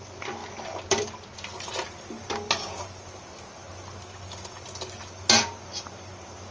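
A few light clinks and knocks on a stainless steel cooking pot over a steady low hum, the loudest knock about five seconds in.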